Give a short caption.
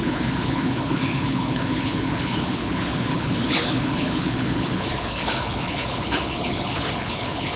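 Steady low rumble of background machinery noise.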